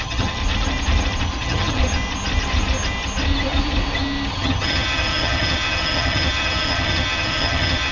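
3D printer printing: its stepper motors whine in several steady pitches over a low hum, and the pitches shift about four and a half seconds in as the print head changes moves. The sound cuts off suddenly near the end.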